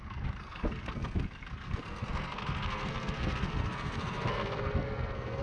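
Boat's outboard motor running, with a steadier engine note coming through about halfway in.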